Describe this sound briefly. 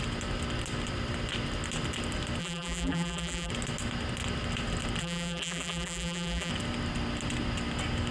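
Wood fire in a firepit crackling, with frequent sharp snaps and pops at irregular intervals over a steady hiss.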